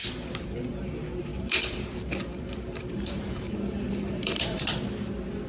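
Screw cap of a plastic Pepsi cola bottle being twisted by hand. A short, loud crackle comes just after the start, then sharp plastic clicks about two seconds in and a quick run of three or four clicks near the end.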